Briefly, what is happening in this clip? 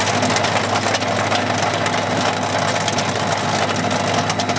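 Tractor-mounted AFT 100 trencher at work: the tractor engine running steadily with the noise of the digging boom cutting through soil and stones.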